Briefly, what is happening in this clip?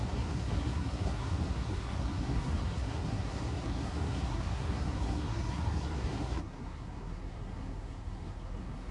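Passenger ferry under way: a steady low engine drone under a loud broad rushing noise.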